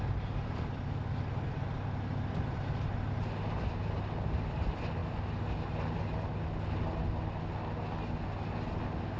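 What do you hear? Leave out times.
Emergency vehicle engine idling: a steady low drone under a continuous rushing noise.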